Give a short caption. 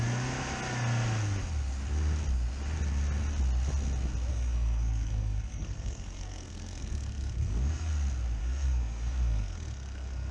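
A car engine is revved up and down again and again as the car is driven hard, its pitch rising and falling in repeated swells.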